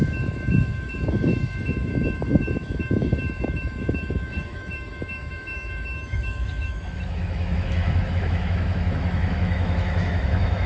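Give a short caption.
A train with a diesel locomotive running.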